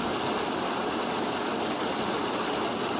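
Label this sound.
stream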